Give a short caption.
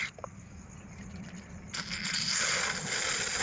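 Aerosol can of snow spray hissing as it sprays foam, in several bursts that start and stop sharply.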